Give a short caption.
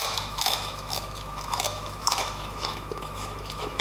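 Close-miked chewing of crispy fried pork belly (lechon kawali), with wet crunches and mouth clicks.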